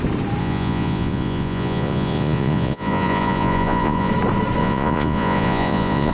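Rickshaw moving along a road: a steady rumble of the ride and road noise. A brief dropout comes about three seconds in, after which a steady high whine runs under the rumble.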